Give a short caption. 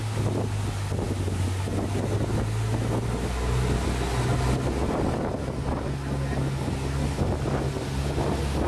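Motorboat engine running at speed, with wind and water noise.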